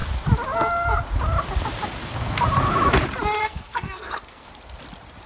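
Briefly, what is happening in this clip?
Chickens clucking in short, scattered calls.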